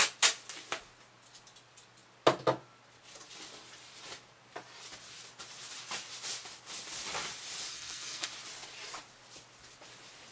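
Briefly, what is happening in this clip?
Packaging being handled while a boxed speaker is unwrapped: tape picked and peeled off its protective wrap, with crinkling and rustling and scattered sharp clicks and crackles.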